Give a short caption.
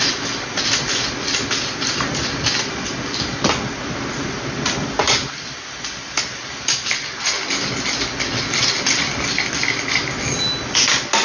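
Hand screwdriver ticking and clicking as small screws are backed out of a metal hard-drive bracket, with light clinks of the screws and metal parts handled on a tabletop.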